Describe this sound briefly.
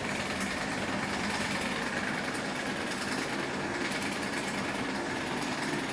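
Hotpoint tumble dryer running with its casing open: the electric motor hums steadily and turns the drum through its drive belt, with a continuous mechanical whir.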